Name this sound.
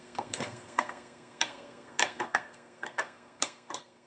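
tool handling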